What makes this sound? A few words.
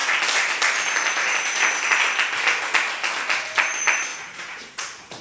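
applause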